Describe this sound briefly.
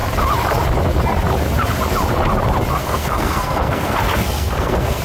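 Wind buffeting the microphone over the rush of churned water in a moving boat's wake, with a steady low rumble.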